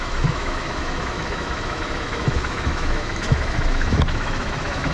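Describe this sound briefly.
Honda motorcycle engine idling steadily.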